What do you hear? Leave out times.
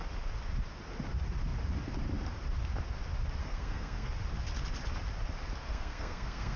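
Wind buffeting the action camera's microphone as a downhill mountain bike rolls fast along a dirt forest trail. Under it run the rumble of the tyres on dirt and the bike's occasional knocks and rattles over roots and rocks.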